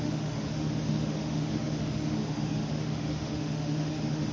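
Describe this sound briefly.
Steady machine drone: a low, even hum under a constant hiss, with no change in pitch or level.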